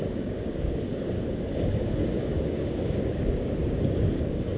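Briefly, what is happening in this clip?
Steady low rumble of wind buffeting an action camera's microphone, with sea surf on a rocky shore underneath.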